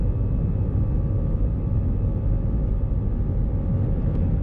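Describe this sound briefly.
Airbus A320 jet engines heard from inside the cabin over the wing, from taxi onto the runway through the takeoff roll up to rotation: a loud, steady rumble with several steady whining tones above it.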